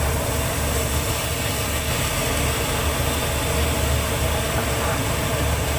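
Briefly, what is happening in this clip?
A steady machine whir and rush, with several light clinks and scrapes of a spoon pushing tomato pieces off a wooden cutting board into a steel pot.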